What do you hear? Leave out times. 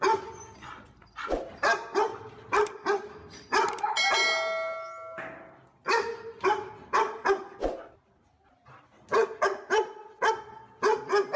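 Dog barking repeatedly in quick bursts of several barks, with short pauses between bursts.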